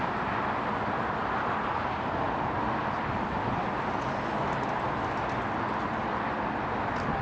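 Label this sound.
jet engine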